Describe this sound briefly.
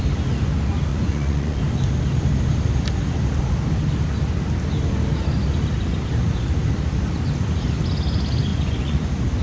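Outdoor background ambience: a steady low rumble with a few faint bird chirps now and then.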